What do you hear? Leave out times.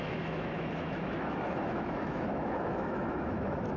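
Jet aircraft engines running, a loud, steady rumbling noise with a faint low hum.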